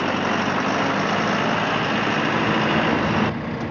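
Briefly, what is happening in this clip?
2022 John Deere 5100E tractor's turbocharged four-cylinder diesel running as the tractor drives across gravel.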